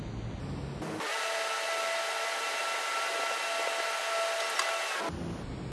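Steady electrical whir and hum from a parked JR Central 383 series electric train, with several fixed tones over a hiss. The sound changes about a second in and changes back a little after five seconds, when a lower rumble takes over.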